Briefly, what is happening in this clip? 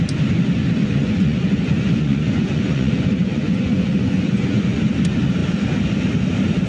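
Steady in-flight cabin noise of an Embraer E195-E2 heard from a window seat by the wing: a low rumble of airflow and the jet's Pratt & Whitney PW1900G geared turbofans.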